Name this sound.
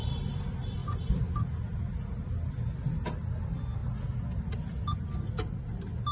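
ATM beeps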